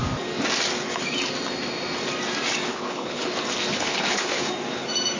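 Light clicks of small metal mounting bolts being taken out of a cloth hardware bag and set down, with faint rustling of the bag's fabric. The sharpest click comes about two and a half seconds in.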